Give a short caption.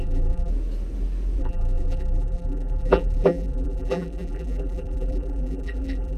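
Metal clicks, clinks and knocks from a hand-pump galley faucet being taken apart by hand, its pump rod and cylinder worked loose.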